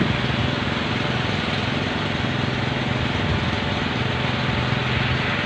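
Kolecer, Sundanese wooden wind propellers mounted on tall poles, whirring steadily in strong wind: a low, even droning hum under a rush of wind noise.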